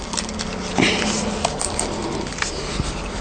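beyerdynamic Aventho on-ear headphones being handled and adjusted: faint, scattered clicks and small knocks as the ear cups and headband parts are moved, with a sharper click about a second in.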